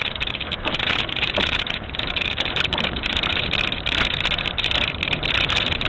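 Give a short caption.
Quest velomobile rolling over a snow-covered road, heard from on board.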